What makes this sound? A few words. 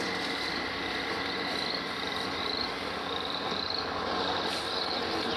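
frog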